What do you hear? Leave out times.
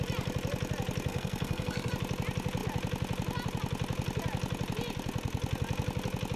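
Engine-driven water pump running with a fast, even chug, pumping water out of the pond through a hose.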